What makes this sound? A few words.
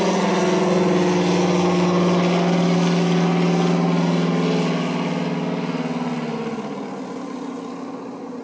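biplane engine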